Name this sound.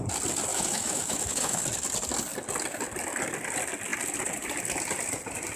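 rain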